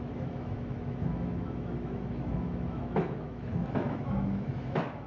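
Three sharp knocks in the second half, as sandwich cookies are handled and set down on a stainless steel worktable, over a steady hum of kitchen machinery.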